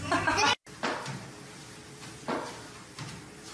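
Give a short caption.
Short bursts of laughter and a high falling cry.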